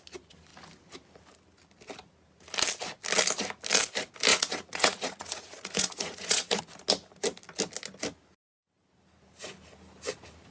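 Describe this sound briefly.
Hands squeezing, stretching and pressing slime, giving a dense run of sharp pops and crackles.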